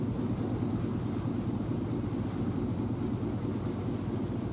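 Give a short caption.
Passenger ferry's engines running steadily under way: a constant low drone.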